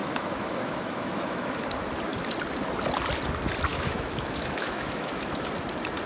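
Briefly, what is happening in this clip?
Shallow, rocky river running, a steady rush of water with small splashes and clicks scattered through it.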